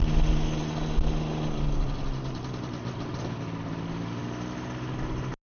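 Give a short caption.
Aerolite 103 ultralight airplane's engine running.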